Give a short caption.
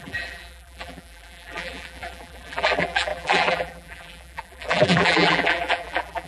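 Heavy iron-studded wooden door being worked open and shut. A few scattered knocks come first.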